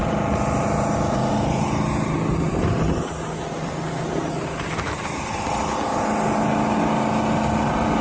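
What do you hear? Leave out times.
V8 engine of a 1940 Boyce & Sons race boat running under way, with a steady rush of wind and water.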